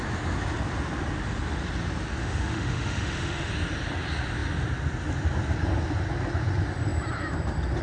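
City street traffic: a tram and cars passing, a steady low rumble.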